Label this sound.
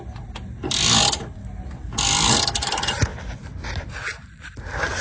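ratchet wrench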